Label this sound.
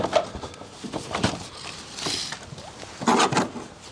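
handling parts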